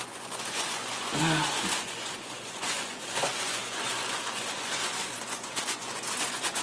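Tissue paper and packing paper rustling and crinkling as a wrapped plant is handled in a cardboard box, with many small irregular crackles.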